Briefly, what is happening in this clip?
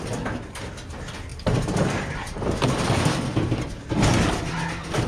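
Junk being rummaged through and pulled out of a curbside pile: irregular scraping, knocking and rustling of objects being shifted and dragged.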